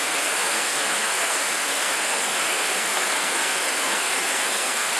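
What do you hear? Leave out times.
75-tonne-thrust kerosene and liquid-oxygen rocket engine firing steadily on a test stand during a long-duration hot-fire test: a constant rushing noise of exhaust that holds an even level throughout, with no change in pitch or sudden sounds.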